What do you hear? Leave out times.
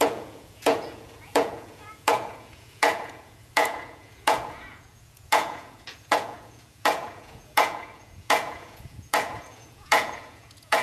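A tool striking wood over and over.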